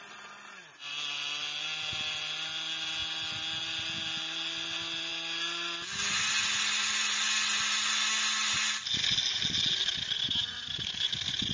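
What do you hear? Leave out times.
Small electric motors of a toy borewell drilling rig running as it drills into soil.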